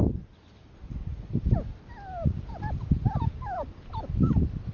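Five-week-old Samoyed puppies whimpering: a run of short, high, sliding whines and yips that starts about one and a half seconds in. A burst of low rumbling noise sits at the very start and another near the end.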